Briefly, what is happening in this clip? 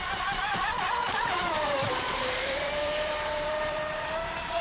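Vector SR80 Pro RC speedboat's 2300 kV brushless motor whining at speed on a 3S battery. The whine grows louder as the boat approaches.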